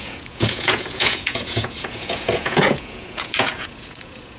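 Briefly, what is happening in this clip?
Hikvision mini dome camera and its plastic mounting base being handled.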